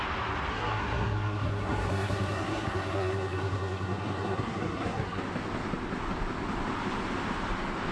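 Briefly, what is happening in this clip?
A train passing, with a steady rolling noise of wheels on rail.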